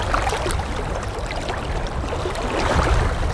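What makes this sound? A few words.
water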